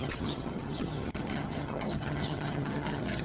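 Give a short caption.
A large curved chopping blade striking a wooden board as meat and onion are minced, in irregular sharp knocks.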